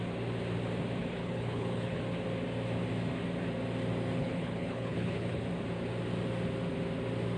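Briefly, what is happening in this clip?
Coal washery machinery running: a loud, steady drone of motors and pumps with a constant hum.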